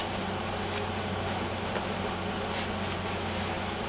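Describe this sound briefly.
Wire-feed welder striking an arc and laying a short tack weld on steel.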